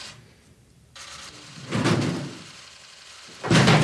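IKEA Malm dresser tipping forward under the weight of a child-sized dummy hanging from its drawers. Wooden knocks and shifting come about two seconds in, then a loud thud near the end as it topples.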